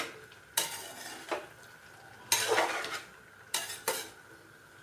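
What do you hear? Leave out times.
A cooking spoon stirring and scraping chopped mixed vegetables, including bitter gourd, around a metal pan as they are dry stir-fried without water: a run of scrapes and knocks.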